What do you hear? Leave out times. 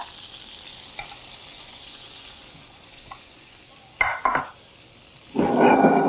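Hot oil sizzling in a frying pan as browned stuffed squid tubes are lifted out with tongs, with a few light clicks of the tongs against the pan.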